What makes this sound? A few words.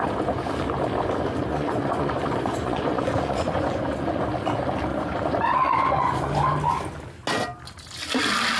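pouring water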